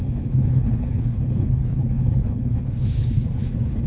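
Steady low rumble of a slow-moving car's engine and tyres heard from inside the cabin, with a brief hiss about three seconds in.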